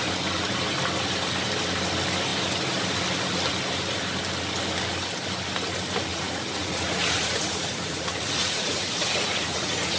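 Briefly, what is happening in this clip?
Flat rice noodles stir-fried in a carbon-steel wok over a steady low hum.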